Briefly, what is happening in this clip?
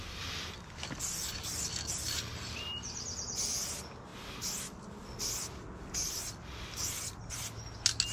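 Spray paint can hissing in many short bursts.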